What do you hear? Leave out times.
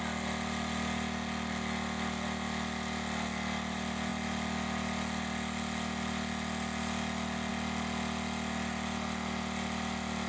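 Corded electric hammer drill used as a jackhammer, hammering steadily into the ground to open holes for fence posts.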